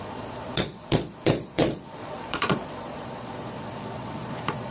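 Small hammer striking a steel pin punch to drive out the ejector pin of an AR-15 bolt: four sharp metallic strikes about a third of a second apart in the first two seconds, then two lighter taps.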